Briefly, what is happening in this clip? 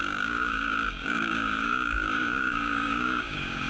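Motocross dirt bike engine revving up and down again and again as the rider works the throttle round the track, heard from a helmet-mounted camera.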